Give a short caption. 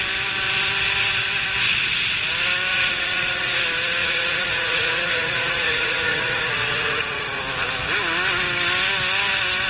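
125cc two-stroke motocross bike engine running hard at high revs, its pitch dipping and climbing again several times as the throttle is eased and reopened, with wind rush on the helmet-mounted camera.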